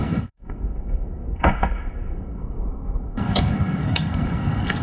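A machete chopping at a green coconut: one sharp knock a little over a second in, then two sharp strikes about half a second apart and a few fainter taps near the end.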